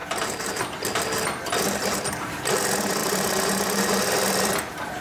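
Industrial sewing machine running, stitching bias tape through a binder attachment as a test seam. It picks up speed and runs steadily and loudest from about two and a half seconds in, then eases off near the end.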